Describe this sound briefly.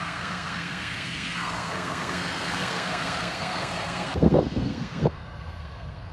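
Basler BT-67's two Pratt & Whitney Canada PT6A-67R turboprop engines running steadily at takeoff power, with a high turbine whine.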